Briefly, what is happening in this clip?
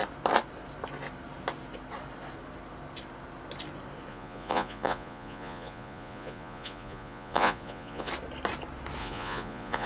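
Metal spoon scraping and tapping on a wooden serving board as rice and ground pork are scooped up, with chewing in between. The clicks come irregularly, in short clusters.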